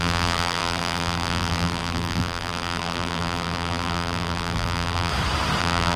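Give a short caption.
Heavy rain falling steadily, an even hiss.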